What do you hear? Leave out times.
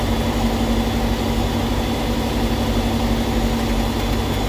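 A large engine idling steadily, an even, unchanging drone with a constant hum in it.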